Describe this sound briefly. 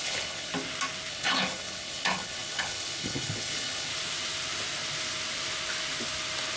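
Noodles and chopped cabbage sizzling steadily in a frying pan while being tossed with chopsticks, with frequent clicks and scrapes of the chopsticks against the pan.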